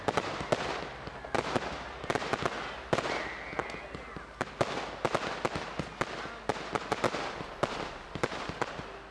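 Fireworks barrage: a rapid, continuous run of sharp bangs several times a second over a crackling hiss, as many shots launch and burst together.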